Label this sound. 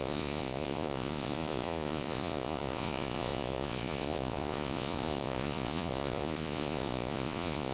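freight train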